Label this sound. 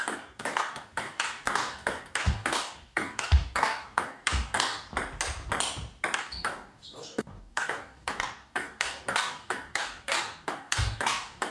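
table tennis ball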